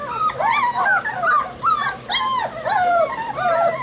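A litter of young puppies whining and yelping all at once, many short rising-and-falling cries overlapping several times a second. They are hungry, crying for their dinner just before feeding.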